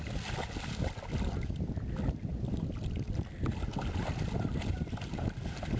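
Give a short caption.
A dog wading through shallow sea water, splashing and sloshing irregularly around its legs as it paws and noses for rocks on the bottom.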